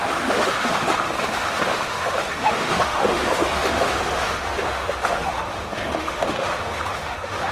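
Horse wading through shallow lake water, its legs splashing and sloshing in a continuous run of small splashes.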